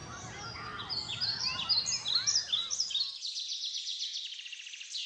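Birds chirping and trilling in quick, repeated high phrases, over a low background murmur that cuts off about three seconds in.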